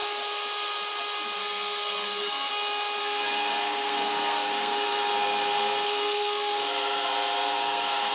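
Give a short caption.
CNC router spindle running with a V-bit carving a star into a wooden cabinet door: a loud, steady high whine with cutting hiss.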